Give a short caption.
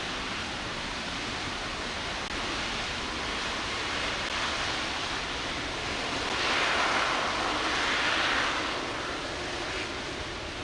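RS-25 liquid-hydrogen rocket engine firing in a static hot-fire test.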